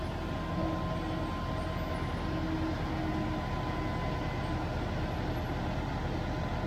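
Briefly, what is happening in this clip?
Tractor engine running steadily while the Grimme SE 75-55 potato harvester's bunker is moved hydraulically.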